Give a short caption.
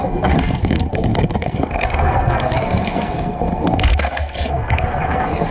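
Underwater sound at a commercial diver's Kirby Morgan helmet: steady gurgling and bubbling of air with several dull knocks as he works with his hands.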